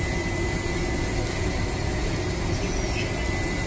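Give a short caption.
Pritul rack oven running: a steady whir and low hum from its blower, with a thin, constant high whine.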